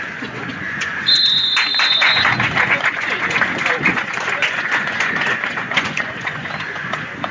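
A referee's whistle blows one steady blast of about a second, followed by spectators clapping for several seconds, with crowd voices underneath.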